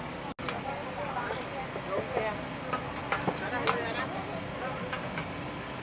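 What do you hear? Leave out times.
Busy outdoor food-market ambience: a mix of background voices from shoppers and vendors, occasional clinks and clatter, and a steady low hum underneath.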